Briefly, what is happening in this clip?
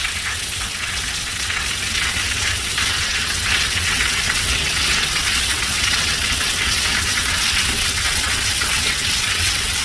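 Steady hiss of rain falling, with water running off the edge of a barrel tile roof.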